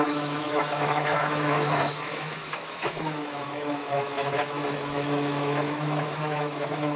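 Electric random-orbit sander running with a steady motor hum, with a couple of light knocks about one and a half and two and a half seconds in.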